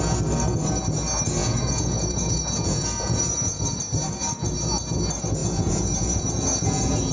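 Loud, steady din of a packed crowd under sustained high metallic ringing of bells.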